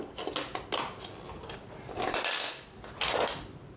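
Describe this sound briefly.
Plastic LEGO Duplo bricks clicking, knocking and clattering on a wooden floor as they are picked from a pile and pressed together, with a few louder spells of rattling among scattered clicks.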